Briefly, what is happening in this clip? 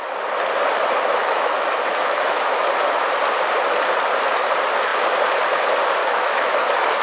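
Swollen, muddy river rushing through rapids.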